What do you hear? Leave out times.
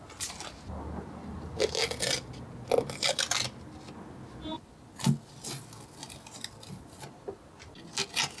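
Workbench handling of cast metal bench grinder parts: rustling and tearing of masking tape with light clicks. Several sharp knocks as parts are set down on the wooden bench.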